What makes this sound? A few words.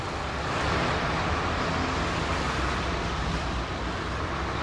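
ambience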